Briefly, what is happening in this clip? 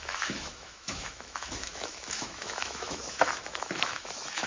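Irregular footsteps on a concrete floor strewn with snow and debris.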